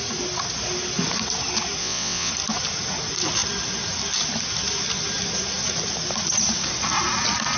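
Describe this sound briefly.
Outdoor ambience with scattered light clicks and rustles.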